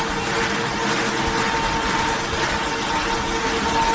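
Machinery of a fried snack (Bugles) production line running: a steady mechanical noise with a constant hum.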